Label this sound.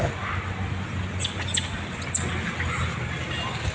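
animal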